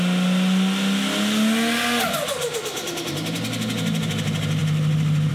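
Holden VL Commodore's turbocharged RB30 straight-six revs up, then the throttle snaps shut about two seconds in. The turbo compressor surges with a rapid fluttering chatter ("dose") through a long 3-inch stainless dose pipe, lasting a couple of seconds as the revs fall back to idle.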